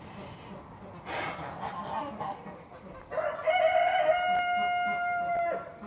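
A rooster crowing about three seconds in, its last note held steady for over two seconds.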